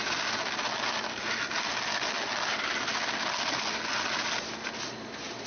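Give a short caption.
Dry breakfast cereal (corn flakes and puffed grains) poured from plastic containers and bags, rattling and crackling.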